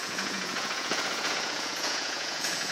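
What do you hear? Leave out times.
Steady road noise from a moving vehicle.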